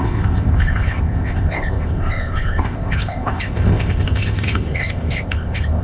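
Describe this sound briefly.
Budgerigars giving short, scattered chirps, with a few sharp clicks among them.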